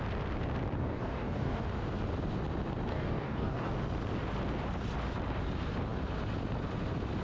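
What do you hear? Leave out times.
Go-kart engine running at speed, its pitch rising and falling as the throttle changes, with wind buffeting on the microphone.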